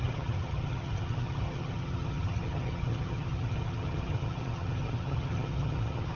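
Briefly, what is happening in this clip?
Zenith CH-750 Cruzer's engine and propeller running at low taxi power, steady.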